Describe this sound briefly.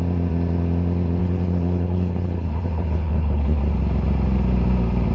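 Yamaha R6 sport bike's inline-four engine running steadily while riding.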